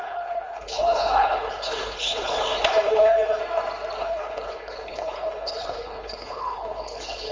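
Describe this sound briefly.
Game sound from a basketball hall: a ball bouncing on the hardwood court, shoes squeaking and voices echoing in the hall.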